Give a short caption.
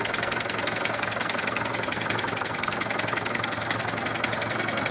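Diesel engine of a 1977 SAME Saturno 80 4WD tractor idling steadily, with an even, fast knocking beat.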